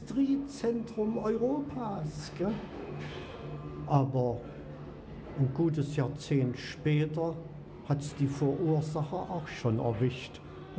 Produktion: Deutschlandradio Kultur/Norddeutscher Rundfunk 2009